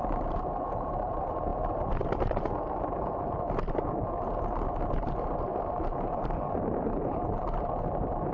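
Steady wind rush on the microphone and road rumble from a bicycle riding along a cracked asphalt street, with brief rattling clicks about two seconds in and again near four seconds.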